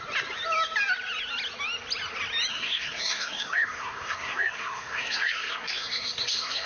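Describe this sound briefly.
A dense chorus of many birds chirping and calling at once: overlapping short high chirps and quick whistled glides.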